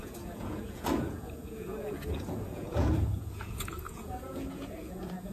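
A person chewing a mouthful of food close to the microphone, with two brief louder mouth or utensil sounds, about half a second in and about two and a half seconds in.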